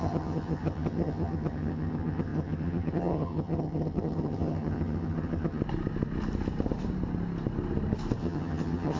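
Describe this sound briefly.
Sherco 290 trial motorcycle's single-cylinder two-stroke engine running, heard from a helmet-mounted camera, with its pitch rising and falling several times as the throttle is opened and closed.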